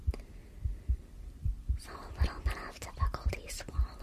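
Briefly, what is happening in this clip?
A heartbeat heard through a stethoscope.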